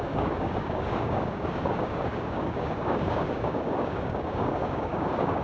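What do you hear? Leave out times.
Steady wind rush buffeting the microphone of a motorcycle at highway speed, a dense roar with no clear engine note standing out.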